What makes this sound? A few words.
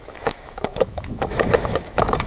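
footsteps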